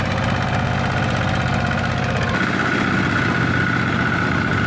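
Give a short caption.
Single-cylinder diesel engine of a two-wheel walking tractor running steadily under load as it hauls a loaded trailer through mud.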